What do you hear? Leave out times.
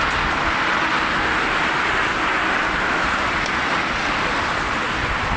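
Boeing 787 airliner's jet engines as a steady, distant rushing roar while the plane rolls out along the runway after landing.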